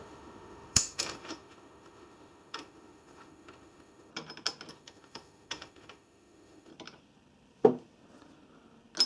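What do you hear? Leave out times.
Irregular metallic clicks, clinks and taps of a hand tool and metal parts against the opened aluminium clutch-side case of a 156FMI motorcycle engine, during work on its centrifugal oil filter.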